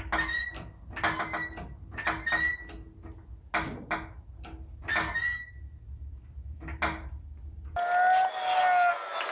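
A series of sharp metallic clinks, about eight over some seven seconds, each ringing briefly, over a low steady hum. They come from the wheel-refitting work on the truck. About seven and a half seconds in, the hum stops abruptly and a wavering squeak with rubbing noise follows.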